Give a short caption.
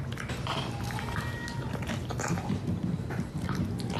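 A cat crunching dry kibble, with faint, irregular bites and chewing.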